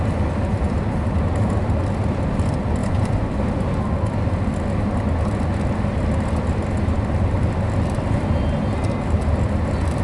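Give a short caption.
Car driving along a road: a steady low rumble of engine and tyre noise that holds even throughout.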